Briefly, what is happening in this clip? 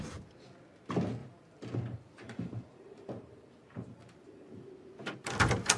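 A wooden door being opened.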